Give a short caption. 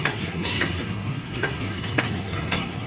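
Goods train of covered steel boxcar wagons rolling past at close range: a steady low rumble of wheels on rail, broken by many irregular sharp clicks and clanks.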